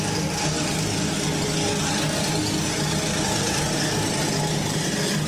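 Passenger boat's engine running steadily while underway: a loud, even drone with a constant low hum.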